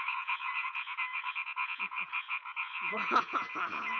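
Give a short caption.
A dense chorus of many frogs calling at once, a steady, rapidly pulsing din that goes on without a break.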